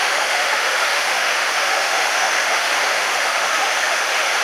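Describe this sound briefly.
Steady, even rush of flowing water with no breaks.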